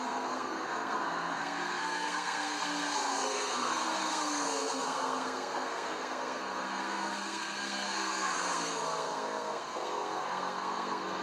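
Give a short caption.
Racing car engines running hard on a dubbed-in soundtrack, their pitch climbing and dropping over and over as they accelerate and shift. A steady hiss runs underneath.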